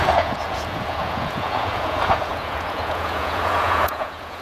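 Diesel regional train approaching along the line: a steady engine and rail rumble with a couple of sharp clicks. It drops away suddenly about four seconds in.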